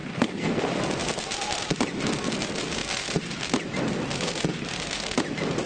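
Fireworks going off: about ten sharp bangs at uneven intervals over a continuous crackling hiss, as a firework battery fires shots that rise with sparkling tails and burst into gold crackling stars.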